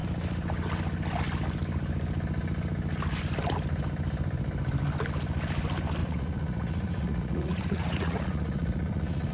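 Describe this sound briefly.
A small engine runs steadily with a low drone. Occasional splashes and swishes come from people wading through shallow muddy pond water.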